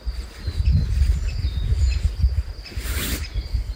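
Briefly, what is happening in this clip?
Outdoor ambience.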